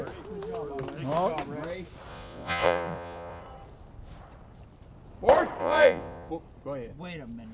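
Men's voices talking in the open, with one sharp clink about two and a half seconds in.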